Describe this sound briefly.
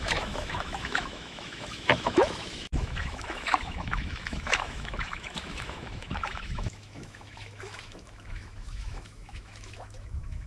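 Kayak paddle strokes splashing and dripping in the water, many irregular strokes, over low wind rumble on the microphone.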